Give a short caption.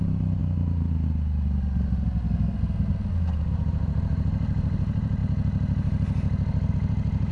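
Yamaha R7 parallel-twin running through a Yoshimura AT2 full exhaust system.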